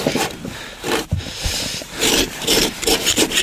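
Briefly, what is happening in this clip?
Rope wrapped around a snow-caked car tyre for grip being worked off by hand. It makes a run of irregular rasping, scraping strokes against the packed snow and rubber.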